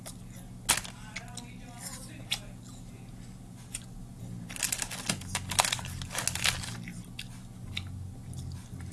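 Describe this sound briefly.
Close-mouthed chewing and crunching of an apple snack.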